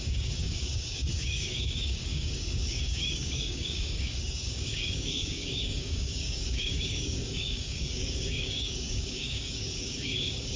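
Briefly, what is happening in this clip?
Summer insect chorus in forest: a high-pitched buzzing that pulses in a fast, even rhythm, with a low rumble underneath.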